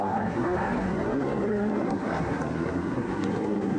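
Motorcycle engine idling steadily with a low, even rumble.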